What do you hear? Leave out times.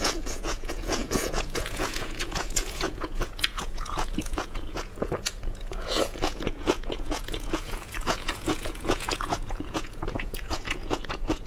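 Close-miked eating of coriander and prawns: crunching bites and chewing, one after another.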